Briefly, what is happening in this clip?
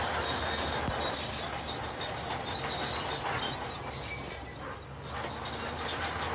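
Heavy diesel construction machinery running steadily, with a high metallic squeal and grinding over the engine drone.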